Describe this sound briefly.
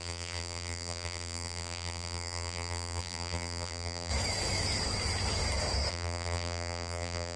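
Chorus of night insects in tropical forest: steady high-pitched trilling with short chirps repeating over it, above a steady low rumble.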